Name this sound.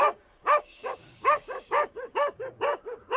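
dog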